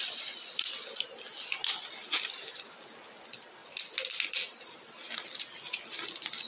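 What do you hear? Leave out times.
Dry leaf litter crunching underfoot and dry twigs crackling as they are handled, in irregular bursts, over a steady high-pitched insect chorus.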